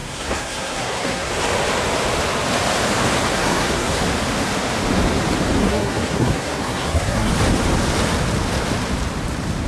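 Ocean surf breaking and washing up a beach of round cobblestones, swelling about a second in and easing near the end, with wind buffeting the microphone.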